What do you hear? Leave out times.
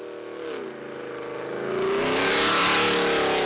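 First-generation Ford Raptor's 6.2-litre V8 through a Corsa Extreme exhaust.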